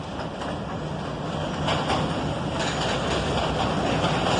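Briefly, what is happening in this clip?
Trains on an elevated steel structure: a passenger subway train running past close by while a yellow diesel work locomotive hauling retired R32 subway cars approaches, wheels clattering over the rails.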